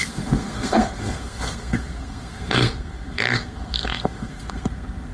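A man straining to fart: a sharp click about half a second in, then two short, loud puffs of breathy noise about two-thirds of a second apart near the middle.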